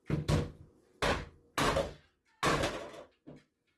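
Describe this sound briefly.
Hammer striking wood strips on a plywood floor.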